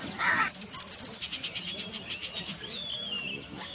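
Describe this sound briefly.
A baboon troop calling.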